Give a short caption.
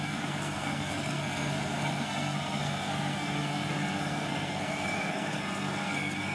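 John Deere 8370R tractor's 9.0-litre six-cylinder PowerTech PSX diesel running steadily under load while pulling a six-furrow Lemken Vari-Diamant plough through the soil.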